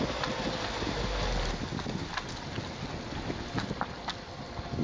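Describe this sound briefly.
A car driving slowly up a narrow asphalt lane, with wind buffeting the microphone over a steady low engine and tyre rumble.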